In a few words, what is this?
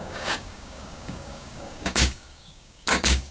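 spray can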